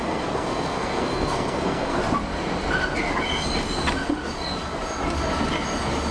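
New York City subway 7 train running on elevated track, heard from inside the car: a steady rumble of wheels on rail. Thin, high squealing tones from the wheels come in about two and a half seconds in.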